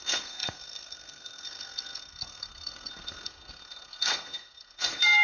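Clicks and a faint rattle from the mechanism of a Gamewell fire alarm box being worked by hand inside its open door. Near the end, a brass fire-alarm gong strikes once and keeps ringing: the alarm circuit beginning to tap out a signal.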